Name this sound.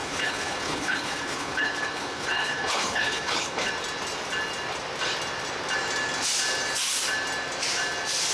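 crossing bell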